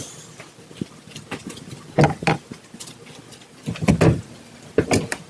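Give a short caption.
Irregular clicks, clunks and rattles of a car's front passenger seat being worked loose and handled, its metal frame and plastic trim knocking.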